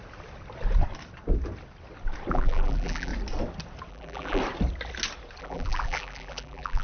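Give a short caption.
Irregular splashing of water against a small boat's hull as a hooked blue shark thrashes at the surface while being unhooked, with wind rumbling on the microphone.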